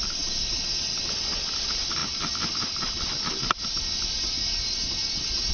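Steady hiss of compressed air at a mower tire during a leak test, with one sharp click about three and a half seconds in.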